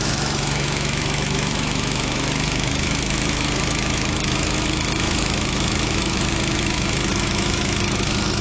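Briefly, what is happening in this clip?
The small petrol engine of a motorized ice tow (a 'motor-dog') running steadily under way as it pulls the angler off across the ice.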